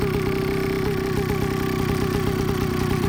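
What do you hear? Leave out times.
Backpack rice-seed spreader's 63 cc Kawasaki engine and blower fan running just after a pull start.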